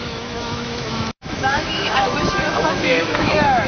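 A busy outdoor background of people talking, with wind rumbling on the microphone. A steady held note sounds for about the first second, and the sound cuts out sharply for a moment at an edit.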